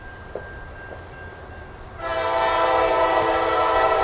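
Diesel locomotive's air horn sounding one long, steady, loud blast, a chord of several tones, starting about two seconds in and still going at the end, as the train approaches a grade crossing.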